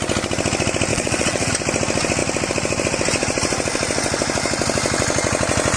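Single-cylinder diesel engine on a homemade walk-behind tiller, running steadily with rapid, even exhaust beats as it drives the belt-driven rotavator.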